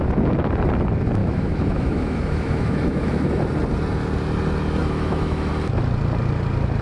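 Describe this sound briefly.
Motorbike engine running steadily while riding on a dirt road, its note shifting a couple of times as speed changes, with wind buffeting the microphone.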